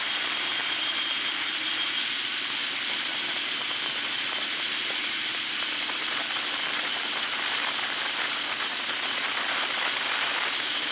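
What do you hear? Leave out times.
Hexacopter's electric motors and propellers running steadily in flight, heard from a camera on the frame: an even whine with a thin high tone and a rush of air.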